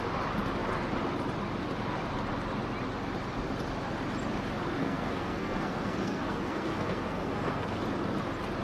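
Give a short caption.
Miniature ride-on train running along its track, heard from aboard a riding car: a steady rumble of small wheels on the rails.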